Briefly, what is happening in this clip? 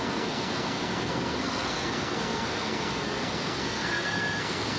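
São Paulo Metro electric trains running through the station: a steady rumble of wheels and motors, with a whine that rises in pitch as a train gets under way.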